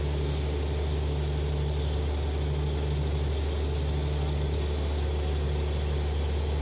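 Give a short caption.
Borewell drilling rig running loud and steady, its engine and air compressor blasting water and mist up out of the borehole with a continuous hiss.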